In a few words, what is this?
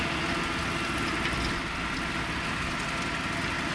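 tractor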